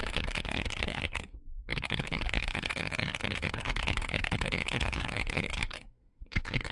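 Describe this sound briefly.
Fast typing on a Momoka Zoo65 mechanical keyboard with Silver Bullet Morandi frankenswitches, an FR4 plate and PBT keycaps: a dense run of key clacks.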